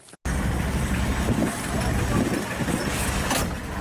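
Car engine and road noise heard from inside the cabin of a moving car, a loud low rumble with wind hiss. It cuts in suddenly about half a second in, after a brief near-silence.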